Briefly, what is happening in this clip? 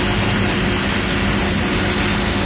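A 400 W fiber-transmission laser welding machine at work gives a steady hum with a constant hiss. There are no separate clicks or changes in pitch.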